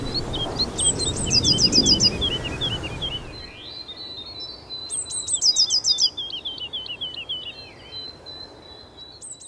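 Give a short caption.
Small songbirds singing.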